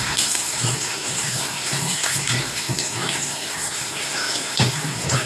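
Battered cauliflower florets sizzling faintly in shallow hot oil in a frying pan, with light clicks and scrapes as they are lifted out with a spatula onto a plate; a sharper knock about four and a half seconds in.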